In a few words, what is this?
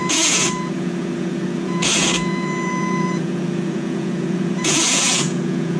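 RC car motor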